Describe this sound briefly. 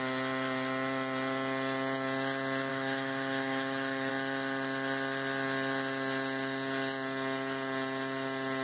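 OS Max 40FP model aircraft engine converted to diesel with a Davis Diesel head, running fast and steady with its propeller on a test stand. Its pitch sags and shifts a few times as the compression screw is adjusted.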